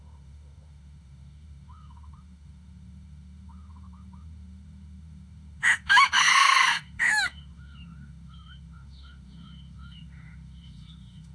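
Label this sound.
rooster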